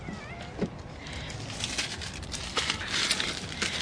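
Fleece jacket fabric rubbing and rustling against the phone's microphone as the phone moves, with scattered light handling clicks. A faint, short wavering squeak comes about half a second in.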